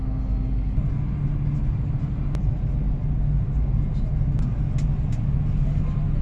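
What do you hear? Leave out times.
Cabin noise inside a Whoosh high-speed electric train running at about 246 km/h: a steady low rumble with a faint humming tone.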